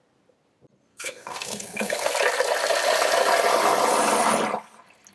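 Washing-machine supply tap opened into a plastic measuring jug: after about a second, a strong stream of water gushes into the jug for about three and a half seconds, then stops. The full, steady flow shows that the water pressure at the tap is fine.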